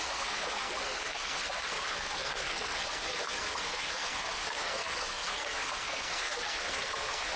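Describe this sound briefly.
Steady sizzling of food frying in oil in a skillet, a constant hiss full of fine crackles.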